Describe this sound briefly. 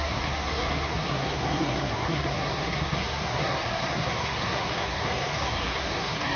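Scania R tractor unit's Euro 6 diesel engine idling steadily.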